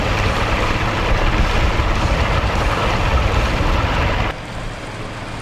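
Outboard motor running a boat at speed, with loud rushing water from the churning wake behind it. About four and a half seconds in, the sound drops abruptly to a quieter, lower rumble.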